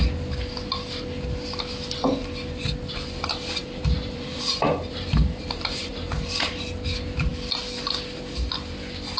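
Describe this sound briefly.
Wooden rolling pin rolling out a sheet of dough on a stone countertop.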